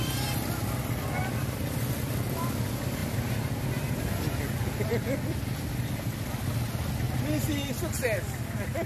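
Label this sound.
truck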